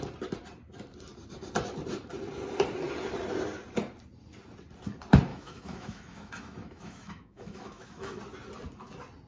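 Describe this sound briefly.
A knife slitting the packing tape on a cardboard box, with irregular scraping and rustling of cardboard as the flaps are pulled open.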